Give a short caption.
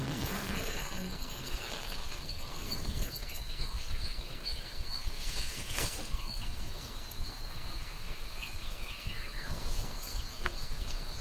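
Outdoor dawn ambience.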